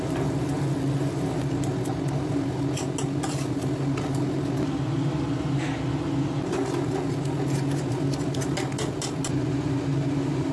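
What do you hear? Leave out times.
A steady low mechanical hum.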